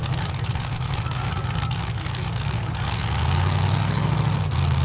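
Cammed LS V8 in a Chevy S-10 burnout truck idling with a choppy, uneven lope. About three seconds in it settles into a steadier, deeper note for a second or so.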